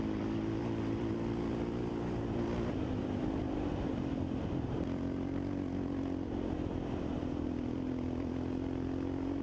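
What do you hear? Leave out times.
Sport quad (ATV) engine heard from on board while riding.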